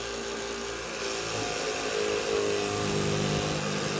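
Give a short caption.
BVI Jig Saw Jr. tabletop scroll saw running steadily, its blade cutting through a thin wooden stick held pressed down on the table. It gets louder at times as the cut goes on.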